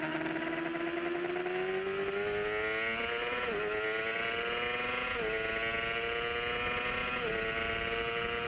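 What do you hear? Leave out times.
Onboard sound of a sport bike's inline-four engine at racing revs.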